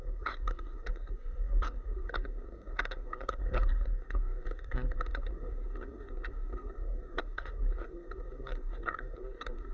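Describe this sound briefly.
Wind rushing over a bike-mounted action camera's microphone during a bicycle ride, with tyre noise and frequent clicks and rattles as the bike rolls over pavement.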